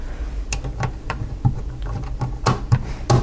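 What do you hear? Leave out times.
LEGO pieces clicking and tapping as they are handled and pressed together: scattered short sharp clicks at uneven intervals.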